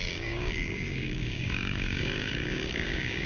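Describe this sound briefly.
Mini dirt bike engine revving up and down as the bike races around a dirt motocross track.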